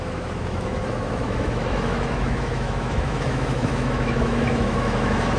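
Manitou MT 933 telehandler's diesel engine running steadily, slowly growing louder.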